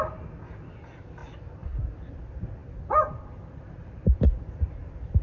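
Three short, bark-like animal calls, about three seconds apart. In the second half come a few low thumps, the loudest two in quick succession.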